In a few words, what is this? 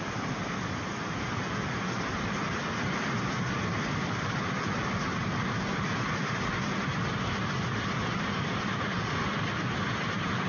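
waterfall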